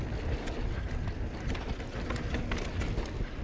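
Wind buffeting an action camera's microphone during a fast mountain-bike descent, with the bike rattling and clicking repeatedly as it runs over the dirt trail.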